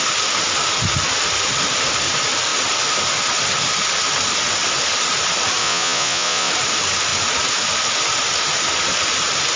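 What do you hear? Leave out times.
Waterfall pouring down rockwork into a pool: a steady, even rush of falling and splashing water.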